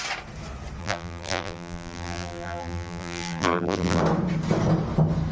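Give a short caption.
Metal kebab skewers of chicken drumsticks scraping against the charcoal grill's metal rails as they are turned and shifted, in repeated short rasps with a couple of sharp clicks.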